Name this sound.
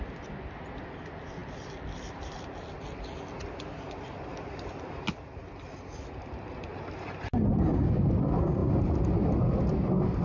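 wind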